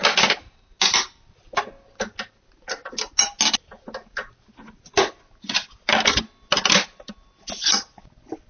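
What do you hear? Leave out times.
About a dozen short, sharp knocks and metallic clinks at irregular intervals.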